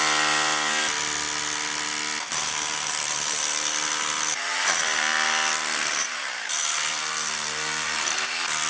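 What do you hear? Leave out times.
Electric impact drill with a chisel bit hammering and chipping away old concrete. It runs in several stretches, stopping briefly and starting again.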